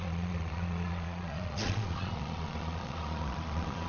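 Diesel locomotive engine running with a steady low drone, heard from inside an open-windowed passenger carriage, with one sharp clunk about two seconds in, after which the engine note shifts.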